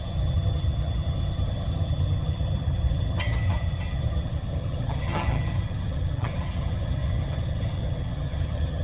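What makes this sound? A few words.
drilling rig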